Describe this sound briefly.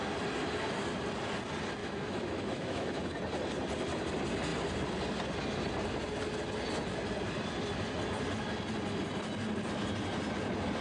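Freight train's tank cars and covered hopper cars rolling past close by: a steady, continuous noise of steel wheels on rail.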